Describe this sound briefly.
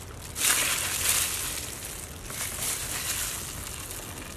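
Plastic bag and plastic gloves crinkling in short bursts as a honeycomb is squeezed by hand.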